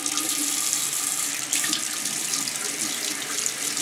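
Bathroom faucet running into a sink, turned up about a third of a second in, with hands rubbing and rinsing under the stream and the water splashing.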